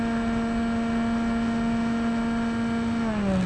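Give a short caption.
Profile Draken RC model plane's motor heard from on board in flight.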